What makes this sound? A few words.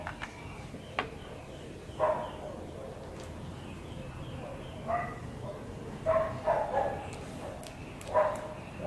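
dog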